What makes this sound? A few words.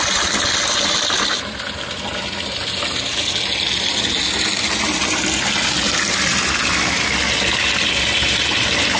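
livewell water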